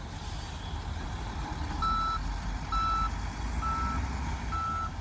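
Reversing alarm on heavy machinery beeping four times, about one beep a second, starting about two seconds in, over the low rumble of diesel machinery running on the site. A short sharp click near the end.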